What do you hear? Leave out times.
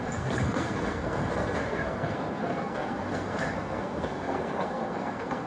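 Passenger coaches of a departing express train rolling away over station pointwork, the wheels giving scattered clicks and clatters over rail joints and switches. The rumble fades slowly as the train draws away.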